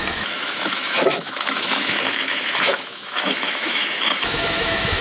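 Scattered light clicks and knocks over a steady hiss, the sharpest about a second in: clatter from an electric winch's cable and hook as it drags a car in.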